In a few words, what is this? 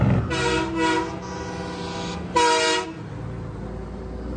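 truck horn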